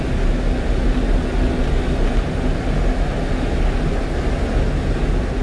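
Steady road noise from a 1-ton truck cruising at highway speed, heard inside the cab: an even low rumble of tyres and engine with a faint steady hum.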